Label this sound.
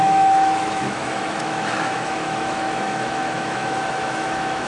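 machine hum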